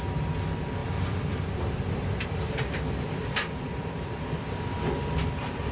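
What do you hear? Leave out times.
Train running along the track, heard from the driver's cab: a steady low rumble with a faint steady whine.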